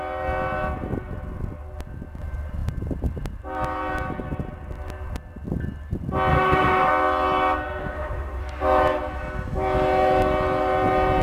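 Freight locomotive's multi-chime air horn sounding a series of blasts, the last four in the long-long-short-long pattern blown for a grade crossing. Beneath it runs the steady low rumble of the diesel and the train on the rails.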